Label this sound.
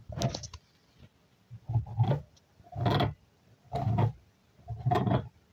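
dog chewing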